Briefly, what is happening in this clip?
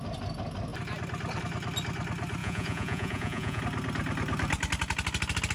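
Walking tractor's single-cylinder diesel engine running with a steady pulsing beat.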